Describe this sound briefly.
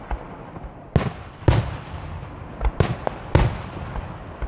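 Aerial firework shells bursting one after another at irregular intervals.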